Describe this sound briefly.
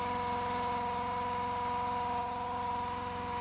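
Small gasoline engine driving a mini fire truck's fire pump, running steadily with a strong, even hum.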